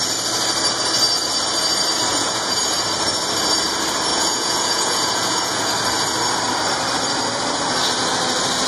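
Battery-powered Sherpa mini loader running and driving while it carries a concrete slab on its forks, giving a steady mechanical sound with a high whine that sets in just after the start.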